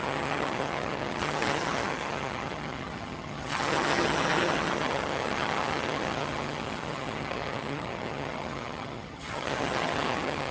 車城鄉福安路, Checheng Township - Close to the wave
Sound of the waves, Close to the wave
Zoom H2n MS+XY